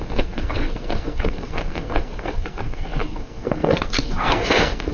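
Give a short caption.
Close-miked chewing and wet mouth sounds of a person eating cream cake with berry filling: a dense, irregular run of smacks and clicks.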